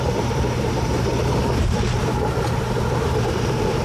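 Pot of soup boiling on the stove, a steady busy bubbling over a steady low hum.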